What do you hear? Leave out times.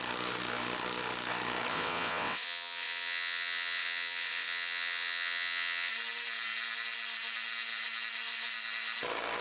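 DeWalt 12-volt brushless impact driver hammering continuously under load as it bores a 1 1/4-inch Speedbor spade bit into a wooden post.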